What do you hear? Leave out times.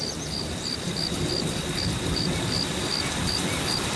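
Amazon rainforest ambience fading in: a steady haze of noise growing louder.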